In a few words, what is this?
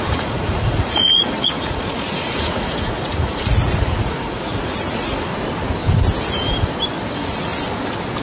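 insect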